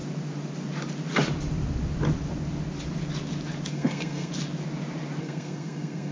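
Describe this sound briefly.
Knife filleting a corbina on a plastic cutting board: quiet scraping cuts along the backbone, with a few sharp clicks of the blade against bone or board.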